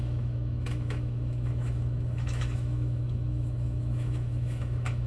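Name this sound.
hum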